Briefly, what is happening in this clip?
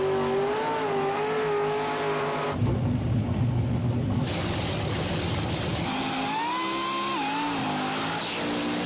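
Supercharged V8 drag cars revving hard and spinning their tyres in smoky burnouts, in a string of short clips that cut off suddenly several times. The engine pitch climbs and falls with the revs.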